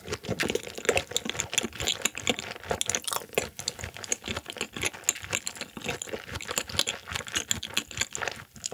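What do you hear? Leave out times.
Close-miked chewing of raw horse mackerel sashimi: a steady stream of small, irregular mouth clicks and smacks.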